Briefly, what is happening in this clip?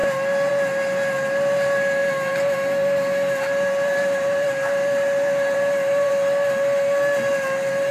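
Bubble machine's small electric motor and fan running with a steady whine at one unchanging pitch.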